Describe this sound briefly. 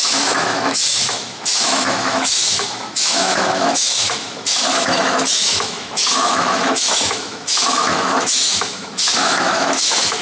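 DXD 80K automatic granule packing machine running its packing cycle.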